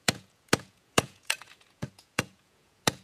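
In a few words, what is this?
machete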